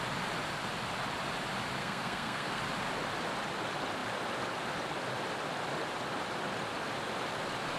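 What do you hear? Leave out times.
Steady rush of a shallow stream flowing over rocks.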